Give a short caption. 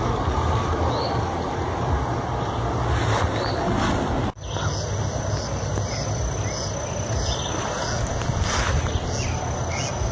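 Grassland wildlife ambience.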